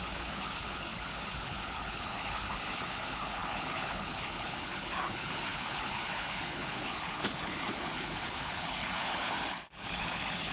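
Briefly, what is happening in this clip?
Twin-turboprop engines of a DHC-6 Twin Otter floatplane running as it taxis on the water: a steady turbine whine with propeller drone.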